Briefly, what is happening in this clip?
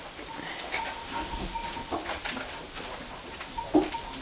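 Barn stall sounds: a weanling Paint Horse colt shifting his hooves in straw and dirt bedding while being handled, with scattered rustles and knocks and a few short animal calls.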